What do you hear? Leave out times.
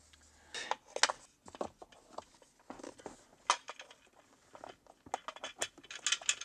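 Hands handling a Tesla touch screen and its swivel-mount bracket: irregular clicks, taps and scraping of plastic and metal parts.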